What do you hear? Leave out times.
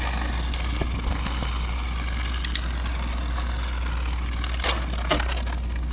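Metal Beyblade spinning tops whirring as they spin on a cardboard box floor, with scattered sharp clicks as they knock into each other and the box walls.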